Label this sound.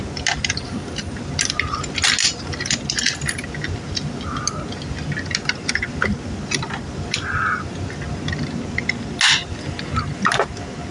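toy train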